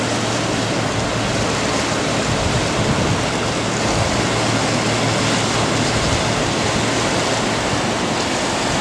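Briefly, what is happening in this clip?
Steady rushing of water from a container ship's bow wave as the ship passes close.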